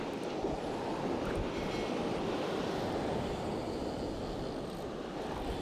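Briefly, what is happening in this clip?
Surf washing up and back on a sandy beach.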